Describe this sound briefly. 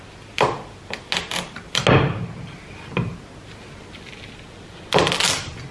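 Kitchen knife chopping through butternut squash onto a wooden cutting board: separate sharp chops.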